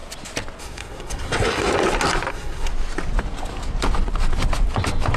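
Tractor air filter element being worked out of its plastic intake housing: a scraping, crunching slide for about a second, with handling clicks and knocks before and after.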